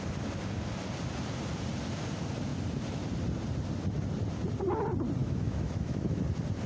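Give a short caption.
Surf breaking and washing up a sandy beach, with strong onshore wind buffeting the microphone into a steady low rumble.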